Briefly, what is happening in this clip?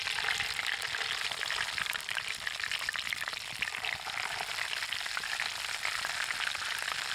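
Flour-coated chicken pieces deep-frying in hot oil in a cast-iron pot: a dense, steady sizzle full of fine crackling.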